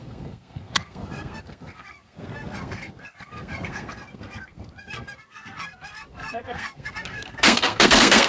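A flock of lesser Canada geese honking overhead, many birds calling over one another, with a single sharp crack about half a second in. About seven and a half seconds in, a rapid volley of shotgun blasts from several guns fired into the flock.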